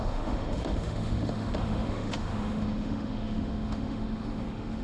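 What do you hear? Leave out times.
Wind rumble on a handlebar-mounted action camera and the bicycle rolling on asphalt while climbing, with a steady low hum throughout.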